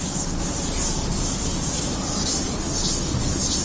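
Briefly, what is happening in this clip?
Chalkboard duster wiping chalk off a chalkboard in repeated back-and-forth strokes, each a soft scrubbing hiss.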